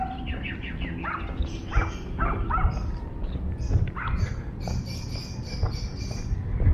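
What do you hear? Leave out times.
Birds chirping in short, scattered calls over quiet outdoor ambience.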